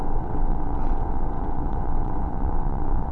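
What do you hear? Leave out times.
Steady low hum of a bus engine and cabin heard from inside the bus while it sits in slow traffic.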